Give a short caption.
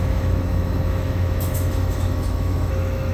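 Steady low machinery hum and drone aboard a ferry.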